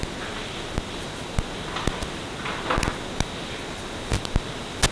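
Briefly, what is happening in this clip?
Scattered faint clicks over low background.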